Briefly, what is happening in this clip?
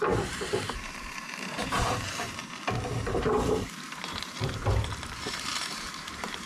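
Food sizzling on a hot grill: oysters in garlic-butter sauce and oiled sweet peppers, a steady hiss with scattered clicks and knocks as food is set on the metal grate.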